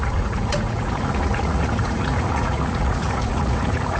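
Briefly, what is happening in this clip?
Thick curry sauce with chicken and potatoes bubbling steadily at a simmer in a frying pan, with a couple of faint clicks.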